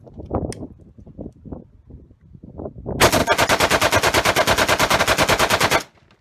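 AK-pattern rifle firing one long full-auto burst, about ten shots a second for roughly three seconds, starting about three seconds in and cutting off sharply. Before the burst there are only faint clicks and handling knocks.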